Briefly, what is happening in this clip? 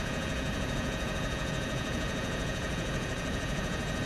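Bell helicopter in cruise flight, heard from inside the cabin: a steady low rumble from the engine and rotor, with a constant whine of several steady high tones over it.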